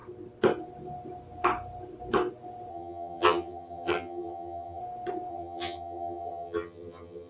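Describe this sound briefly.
About a dozen light, irregularly spaced clicks and taps of a paintbrush and painting tools on hard surfaces, over a faint steady hum.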